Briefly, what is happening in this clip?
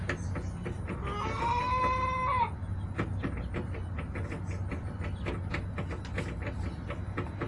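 Backyard chickens calling.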